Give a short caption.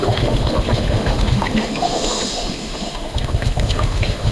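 Scuba diver breathing through a regulator underwater.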